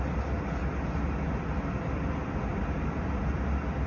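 Steady cabin noise of an Airbus A320 in cruise: an even rush of airflow and engine noise over a deep, constant hum.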